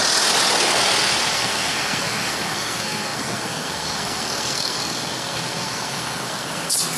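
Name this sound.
ambient noise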